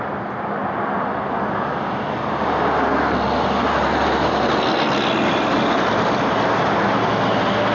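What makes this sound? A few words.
motorcycles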